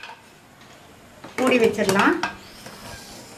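Lid of a Prestige Deluxe Alpha stainless steel pressure pan being set on the pan and turned to lock: about a second of metal scraping and clattering on the rim near the middle, then a short click at the end.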